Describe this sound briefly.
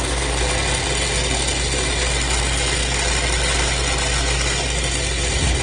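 Steady hiss of gas flowing from the brazing setup while a TEV is brazed into a freezer evaporator, over a low steady machine hum.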